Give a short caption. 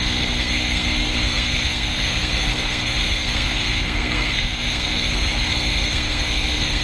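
Yamaha Cygnus scooter's single-cylinder engine running at a steady cruising speed, its pitch holding level, under a constant rush of wind over the helmet-mounted microphone.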